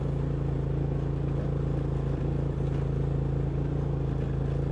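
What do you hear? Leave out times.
John Deere GX345 lawn tractor's V-twin engine running steadily at an even speed.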